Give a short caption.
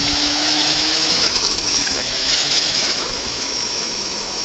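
Roller slide's rollers spinning and rattling under a rider going down it: a continuous whirring clatter, with a hum that rises and falls in pitch as the speed changes.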